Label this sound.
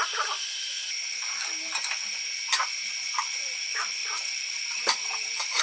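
insects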